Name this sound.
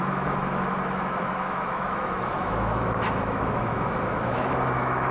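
car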